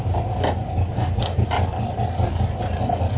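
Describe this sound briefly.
Fishing boat's engine running steadily, with irregular knocks and slaps as pole-caught skipjack tuna are flung onto the wooden deck.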